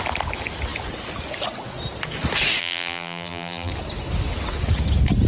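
Baitcasting rod and reel being handled: a few sharp clicks from the reel, a brief swish about two and a half seconds in, and a louder click with a thump near the end, over a low rumble.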